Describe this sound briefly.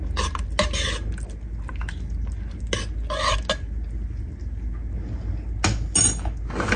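A metal spoon stirring and scraping through a thick cream sauce in a cast-iron pot.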